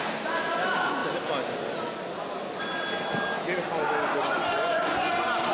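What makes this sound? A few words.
whistle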